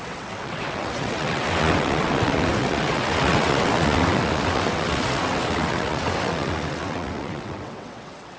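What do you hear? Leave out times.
Ocean surf.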